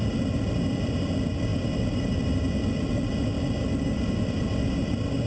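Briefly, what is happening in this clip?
Transall C-160's two Rolls-Royce Tyne turboprop engines running steadily, heard inside the cockpit on approach to land: a loud low rumble with several steady high whining tones above it.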